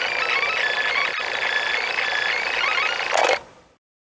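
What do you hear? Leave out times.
A cassette deck's mechanical key clicks down and the tape winds at high speed in cue (rewind), giving a hissy, high, rising whine with a chirping, warbling run of sped-up recording.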